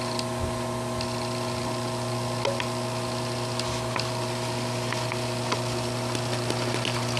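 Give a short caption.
Steady low electrical mains hum.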